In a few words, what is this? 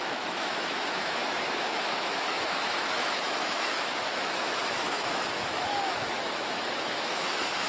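ocean waves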